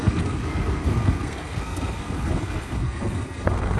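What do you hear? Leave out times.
Motorcycle riding over a rough gravel track: loud wind buffeting on the microphone over the rumble of the engine and tyres, with small scattered knocks from stones.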